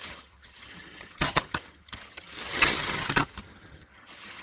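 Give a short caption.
Footsteps pushing through dense forest undergrowth, with twigs snapping and branches brushing past in irregular crackling bursts, several of them louder.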